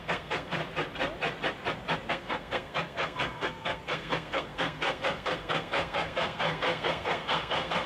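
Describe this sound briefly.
Puffing Billy's NA-class 2-6-2 narrow-gauge tank locomotive 7A working steam, its exhaust beating rapidly and evenly.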